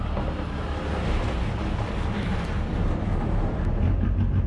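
Passenger boat's engine running with a steady low drone and hum, growing slightly louder near the end.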